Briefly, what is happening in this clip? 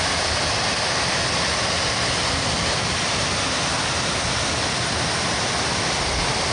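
Waterfall cascading over stepped rock ledges into a pool: a steady, even rush of falling water.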